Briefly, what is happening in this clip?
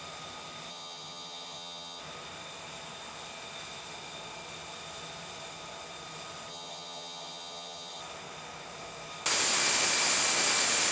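F-35B Lightning II's Pratt & Whitney F135 jet engine running.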